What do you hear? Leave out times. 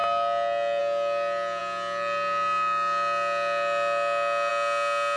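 Federal Signal Thunderbolt 1000T rotating outdoor warning siren sounding its steady full-alert tone. It is a held chord of a few pitches that swells and fades as the horn turns.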